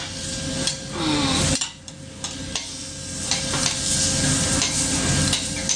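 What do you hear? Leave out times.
Metal spatulas clacking and scraping on a teppanyaki griddle in quick irregular strokes as the chef chops and turns rice, with food sizzling underneath and a faint steady hum.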